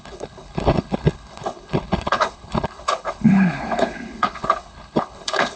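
Scattered light clicks and taps of DDR4 server memory modules and their plastic DIMM slot latches being handled, about a second apart, the sharpest near the end.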